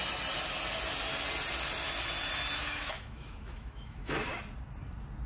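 Handheld cordless drill with a 1/8-inch bit running steadily as it drills a pin hole through stacked knife-handle scales for about three seconds, then stopping, followed by two short whirs of the drill.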